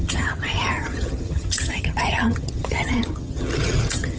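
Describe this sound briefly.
Soft whispering.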